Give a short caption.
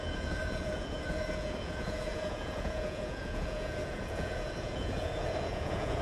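BNSF freight train's cars rolling past at speed: a steady rumble and clatter of steel wheels on rail. Thin ringing tones from the wheels come and go over it.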